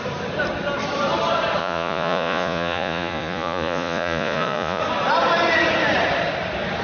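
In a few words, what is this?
crowd voices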